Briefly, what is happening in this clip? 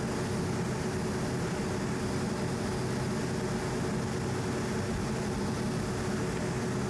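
Boeing 757-200 jet engines running steadily at idle as the aircraft taxis, heard from inside the cabin beside the wing: a level hum with a constant tone and no spool-up.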